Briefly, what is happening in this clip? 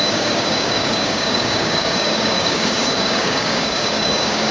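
Stainless steel cut-to-length line running.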